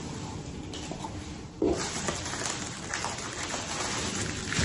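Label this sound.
bubble wrap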